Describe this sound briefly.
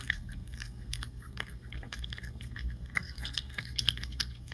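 A cat crunching dry kibble, quiet rapid cracks as it chews without a break.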